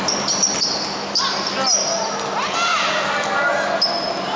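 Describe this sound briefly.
Basketball game on a hardwood gym floor: the ball bouncing and sneakers squeaking in short high chirps, with players' and spectators' voices calling out.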